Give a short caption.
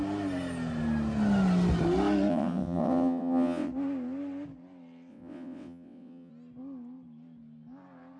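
Porsche 996 rally car's flat-six engine at full throttle, its pitch rising and dropping with gear changes as it comes close and passes.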